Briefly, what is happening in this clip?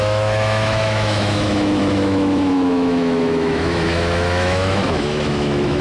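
Ducati Panigale V4 engine through an Akrapovič GP exhaust, loud, revving up and dropping back several times as the bike accelerates and shifts gears.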